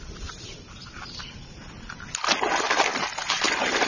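Water splashing and sloshing as hands swish a toy vehicle through it to wash off mud, starting suddenly about halfway through after a quieter stretch.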